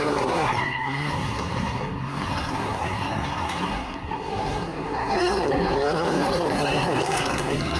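Car doing donuts: the engine runs hard under load while the tyres spin and skid on the pavement. The sound swells twice, at the start and again near the end.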